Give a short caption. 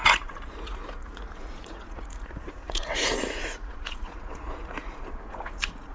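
Close-miked mouth sounds of a person eating boiled pork ribs: chewing and biting on the meat.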